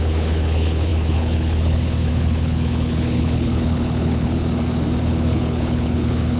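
Small high-wing propeller plane in flight, heard from inside the cabin: a steady, loud engine drone with a low hum under an even hiss.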